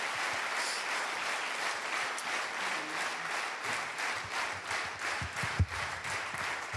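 Large theatre audience applauding steadily, with a few low thumps about five and a half and six and a half seconds in.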